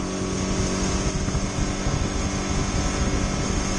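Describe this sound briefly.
Mercury 25 hp four-stroke outboard motor running steadily under way, driving an aluminum boat at speed, with wind rushing over the microphone.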